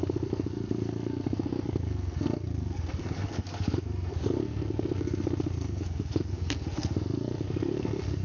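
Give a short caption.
Dirt bike engine running as it rides a rough trail, its pitch rising and falling several times as the throttle is opened and closed.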